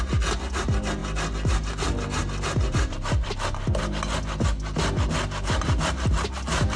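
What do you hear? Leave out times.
A ripe tomato rubbed back and forth over the coarse holes of a stainless-steel box grater: many quick scraping strokes in a steady rhythm.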